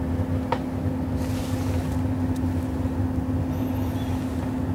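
Steady electrical hum with a low drone from running workbench equipment, with one short click a little under a second in.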